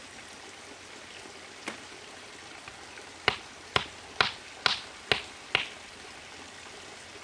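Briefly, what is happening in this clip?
Wood being chopped and split with a blade.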